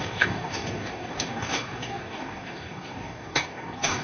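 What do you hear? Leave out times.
Scattered light clicks and taps of a spoon against bowls and plates while eating.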